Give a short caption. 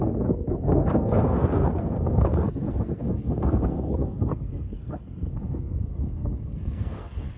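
Gusty wind buffeting the phone's microphone at the beach, with surf underneath.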